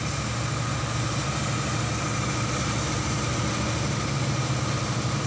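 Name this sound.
truck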